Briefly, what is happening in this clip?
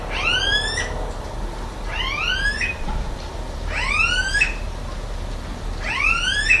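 Guira cuckoo (anu-branco) calling.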